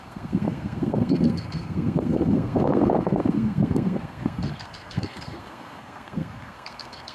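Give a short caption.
Small birds chirping in short, repeated bursts, over intermittent low, muffled rumbles.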